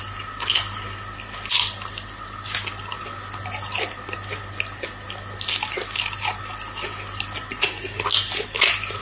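Close-miked chewing and mouth sounds of a person eating fufu and spicy meat stew: scattered short wet smacks and clicks, the sharpest about one and a half seconds in and a few close together near the end, over a faint steady low hum.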